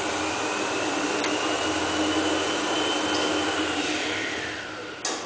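1980s Dover hydraulic elevator's pump unit running with a steady hum and a whine that climbs slowly in pitch. About four seconds in, the whine falls away and the running fades out, and a sharp click comes near the end.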